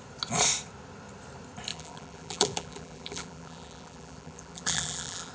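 Sparse eating sounds from raw beef being eaten with chopsticks: a few short mouth and breath noises, and light clicks about two seconds in. Near the end there is a longer breathy hiss.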